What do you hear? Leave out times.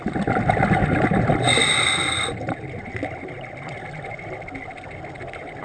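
Scuba regulator breathing heard underwater.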